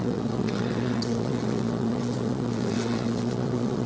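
A steady low hum, with a few faint soft clicks and rustles from hands pinching and tucking pastry dough at the rim of a pie dish.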